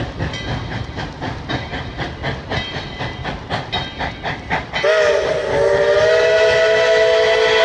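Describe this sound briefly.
Tweetsie Railroad No. 12, a 4-6-0 steam locomotive, running with a quick, even rhythmic beat.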